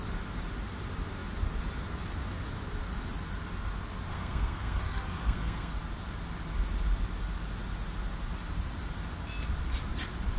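A small songbird giving short, high, slightly falling call notes, about nine in all, spaced a second or so apart, a few with a brief higher note just before.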